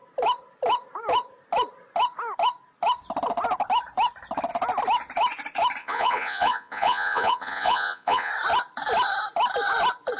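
A wetland bird's call repeated over and over, about two to three short curling notes a second, each starting with a sharp click. From about three seconds in, a second, higher call overlaps it until near the end.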